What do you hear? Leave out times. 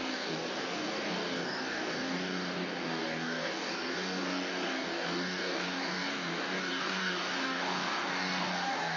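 John Deere Pro Stock pulling tractor's turbocharged diesel engine running flat out under full load as it drags the weight sled down the track. It is a loud, steady drone whose pitch wavers only slightly.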